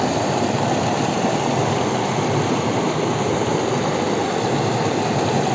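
Steady rush of water cascading over rock ledges and into pools, the stream running low.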